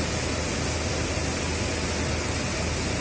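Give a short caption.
Steady rush of a tall cascading waterfall.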